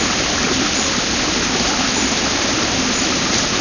Creek/Brook and Birds (Eiderbach in Rhineland-Palatinate)
A recording of the small Eiderbach brook flowing through the Eiderbachtal in Rhineland-Palatinate. Occasional birdsong can be heard. The recording was taken at an idyllic spot where the small creek flows over pebbles and around rocks, in the dense vegetation of trees and bushes.
The recording was made on 3th July 2022 at 11:40 am with my Huawei P10 lite, no additional processing was applied.
ambient, babbling, birds, brook, creek, field-recording, forest, nature, rivulet, water